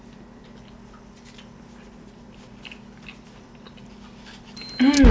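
A person chewing a soft, chewy dessert, with faint mouth clicks over a low room hum. About four and a half seconds in, a high steady beep starts, and then a sudden, extremely loud, distorted burst with a swooping pitch cuts in.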